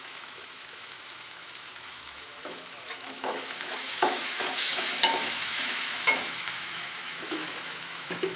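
Onions and spice paste frying in oil in a pan, a steady sizzle that grows louder about three seconds in as the mixture is stirred. A utensil scrapes and knocks against the pan several times.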